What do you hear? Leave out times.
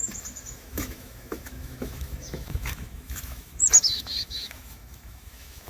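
Small birds calling.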